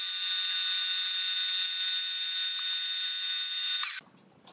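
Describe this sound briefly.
Steady hissing blow of a heat gun shrinking tubing over soldered wire joints, in several stretches that each start and stop abruptly.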